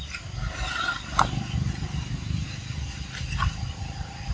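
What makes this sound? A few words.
monkey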